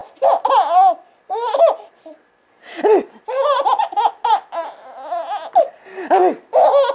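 Baby giggling and laughing in repeated short bursts.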